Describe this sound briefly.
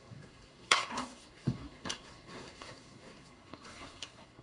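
Front mesh grill of a PC tower case being prised off.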